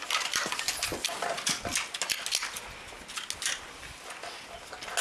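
Irregular sharp cracks of rifle shots fired along the firing line, sometimes several in quick succession, during a standing-to-prone rapid-fire string.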